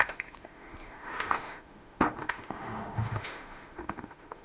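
A hollow milk-chocolate phone figurine being bitten and broken: a handful of sharp snaps and crunches, with a brief low hum about three seconds in.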